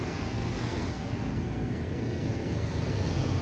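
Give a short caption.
Road traffic: a steady rush of cars passing on a seafront road.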